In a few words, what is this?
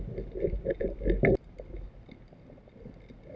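water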